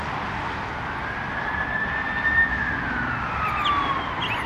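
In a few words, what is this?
siren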